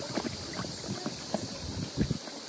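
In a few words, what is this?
water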